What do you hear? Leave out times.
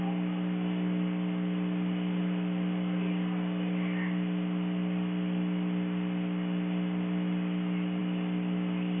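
A steady electrical hum made of several unchanging low tones, with a few faint, short high chirps now and then.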